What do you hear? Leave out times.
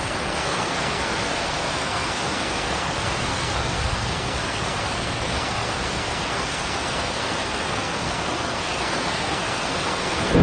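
Steady rain of a thunderstorm pouring onto a wet paved patio.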